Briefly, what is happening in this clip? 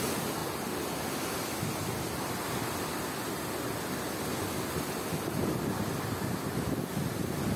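Rough surf breaking over a stone breakwater and washing around it, with strong gusting wind buffeting the microphone. The rush of surf and wind swells and eases at times.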